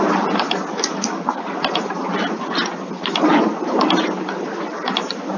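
Computer mouse clicking irregularly, a dozen or so sharp clicks with several in quick pairs, over a faint steady hiss.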